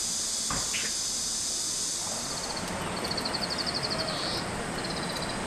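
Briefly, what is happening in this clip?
Cicadas buzzing in a steady high drone.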